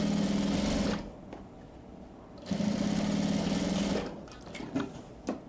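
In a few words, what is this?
sewing machine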